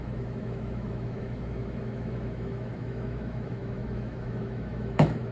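Steady low mechanical hum with faint steady tones, like running café equipment, and one sharp knock about five seconds in.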